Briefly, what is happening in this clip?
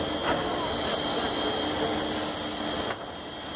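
Faun Rotopress garbage truck running, its engine and continuously spinning drum making a steady, loud mechanical hum with a high whine, with people talking over it. The sound cuts off abruptly a few times.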